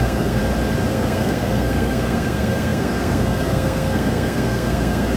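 A GM Vortec 5.7 V8 engine idling steadily, with a faint thin high tone held over it.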